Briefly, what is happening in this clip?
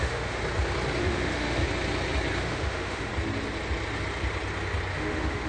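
MAN TGX 18.440 tractor unit's 12.4-litre straight-six diesel idling steadily with a low, even rumble.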